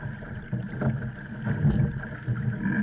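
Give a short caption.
Choppy lake water splashing and slapping against a small boat's hull close to the microphone, in irregular surges, with wind buffeting the microphone.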